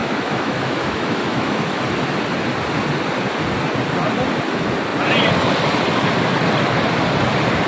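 Fast mountain river, the Kunhar, rushing over boulders: a steady, loud rush of whitewater.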